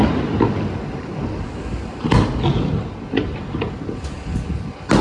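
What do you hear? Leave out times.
Aerial fireworks shells bursting.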